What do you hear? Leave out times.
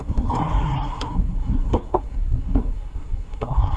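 Handling sounds in an aluminium fishing boat while a catfish is netted: scattered knocks and clatters over a steady low rumble.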